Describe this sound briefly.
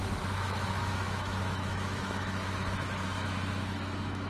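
Snowplough vehicle's engine running with a steady low hum over a broad hiss.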